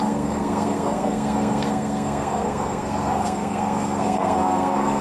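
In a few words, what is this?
motor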